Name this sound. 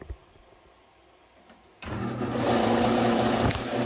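scroll saw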